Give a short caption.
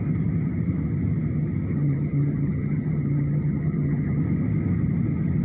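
Steady in-flight cabin drone of a Boeing 737 airliner: jet engine and airflow rumble.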